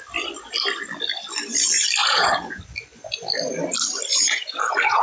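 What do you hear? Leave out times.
Small waves lapping and gurgling among shoreline rocks, in irregular splashes of varying loudness.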